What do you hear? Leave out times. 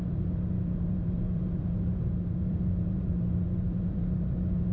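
Kia cee'd's 1.4-litre four-cylinder petrol engine running at high, steady revs in top gear near top speed, heard from inside the cabin over a dense low road rumble.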